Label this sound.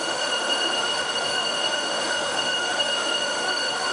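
lathe cutting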